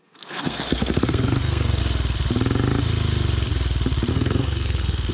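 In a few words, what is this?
motorcycle engine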